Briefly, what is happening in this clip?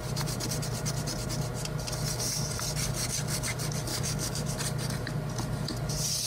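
Side of a peeled wax crayon rubbed back and forth over folded paper, a faint scratchy rubbing that brings out the raised paper shapes glued inside.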